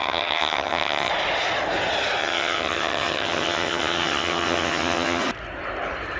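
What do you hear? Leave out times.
A pair of de Havilland Vampire jets flying past in formation, the whine of their Goblin turbojets slowly falling in pitch as they pass.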